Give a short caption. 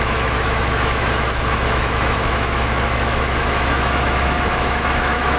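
Steady low drone and road rush picked up under a 1999 GMC 3500 pickup with a 6.5 turbo diesel, driving at speed.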